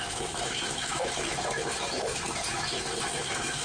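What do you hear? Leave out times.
Water trickling steadily from the outlet pipe of a homemade five-stage PVC water filter, with a little liquid poured from one glass into another.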